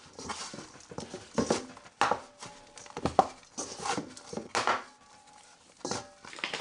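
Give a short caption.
A metal measuring spoon clinks against a stainless steel mixing bowl.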